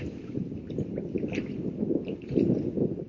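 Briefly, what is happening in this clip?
Water sloshing and lapping against a boat's hull, with a few light knocks and clicks scattered through it.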